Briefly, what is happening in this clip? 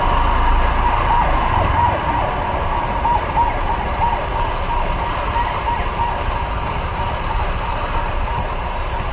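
Motorcycle running at low speed: a steady low rumble with a whine that wavers.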